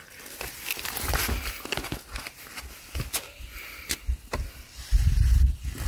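Handling noises of a nylon mesh net and cord being worked over a heavy fish lying on dry dirt: rustling and scraping, with scattered sharp clicks, then a run of low bumps about five seconds in.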